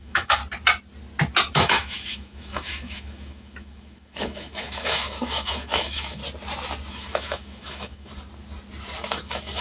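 Paper rustling and rubbing with irregular small clicks and taps as savings envelopes and cash are handled, with a short break about three and a half seconds in.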